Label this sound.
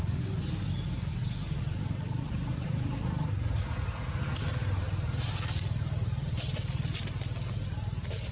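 motor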